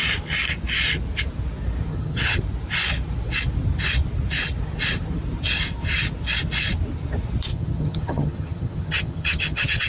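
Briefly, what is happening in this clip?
Paintbrush dragged on its side across medium-grain watercolour paper, its bristles faintly scratching over the paper's grain.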